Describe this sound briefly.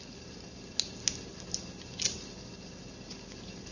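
Shrimp being peeled by hand: brief crisp crackles as the shells and heads are pulled off.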